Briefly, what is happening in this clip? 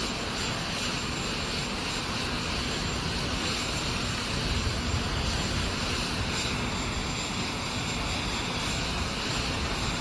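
Steady jet aircraft engine noise on an airfield ramp, an unbroken whine and rumble with no clear changes.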